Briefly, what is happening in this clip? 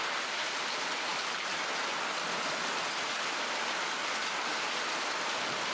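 Steady rain of a thunderstorm with faint low rumbles of thunder.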